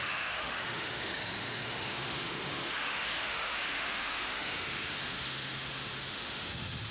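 Road vehicles driving by, a low engine drone under a steady hiss; the drone fades about two and a half seconds in, returns, and a brief low rumble comes near the end.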